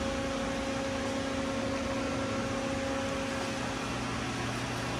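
Steady machine hum and hiss of the garage, with a faint held tone that stops about four seconds in as a lower hum sets in.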